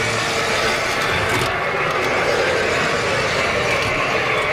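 O-scale three-rail model freight cars rolling past, their metal wheels rattling steadily over the track.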